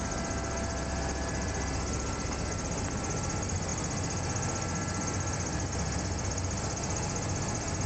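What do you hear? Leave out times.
Goodyear airship's propeller engines running steadily.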